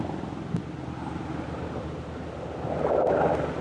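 Wind on an outdoor webcam microphone: a steady low rush, with a small click under a second in and a louder gust swelling about three seconds in.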